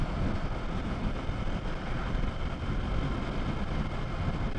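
Wind rush on the microphone over a Yamaha MT-03's 321 cc parallel-twin engine running steadily at highway cruising speed, about 55 mph. A single sharp click near the end.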